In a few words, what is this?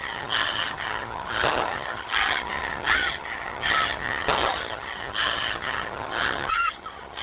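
breathing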